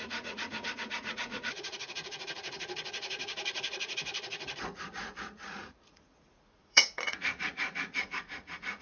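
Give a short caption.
Japanese pull saw cutting wood clamped in a wooden vise, in quick, even strokes.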